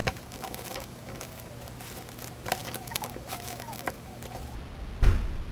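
Paper microwave popcorn bag crinkling and rustling as its corners are folded, with scattered sharp clicks of paper and handling. A thump near the end.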